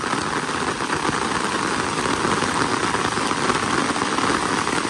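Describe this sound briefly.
Steady heavy rain pouring down, a dense even hiss of drops.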